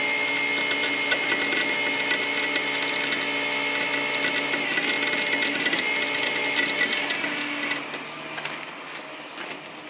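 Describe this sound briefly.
Tow truck's cable winch running under load, pulling on the winch line to the crashed pickup: a steady mechanical whine.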